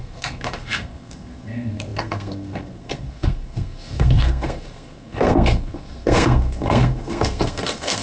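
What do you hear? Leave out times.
Rigid plastic trading-card holders clicking and tapping as they are handled and set into display stands on a table.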